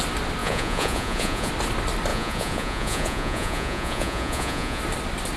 Liujia Station, 新竹縣竹北市 - Walk at the station
Walk at the station, From the station platform, To the hall, To export direction
Hsinchu County, Taiwan, 17 January